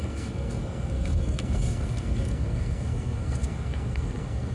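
Low, steady rumble of a car driving, heard from inside the cabin, with two faint ticks.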